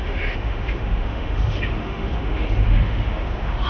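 Busy city street ambience: snatches of passers-by talking over a steady low rumble of road traffic.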